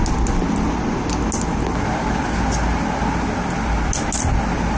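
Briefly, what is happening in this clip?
Scattered small plastic clicks and taps, irregularly spaced, from handling a Dell KM5221W wireless mouse and keyboard, over a steady low background hum.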